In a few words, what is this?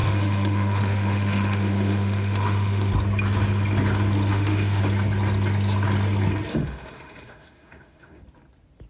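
washing machine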